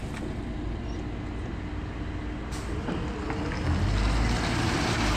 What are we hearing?
Soundscapes > Urban
Bus door closing and bus leaving 10
Where: Tampere Keskusta What: Sound of a bus door closing and bus leaving bus stop Where: At a bus stop in the morning in a calm weather Method: Iphone 15 pro max voice recorder Purpose: Binary classification of sounds in an audio clip